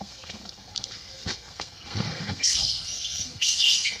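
Macaques squealing: high-pitched, scratchy calls in several short bursts starting about halfway in, the loudest near the end.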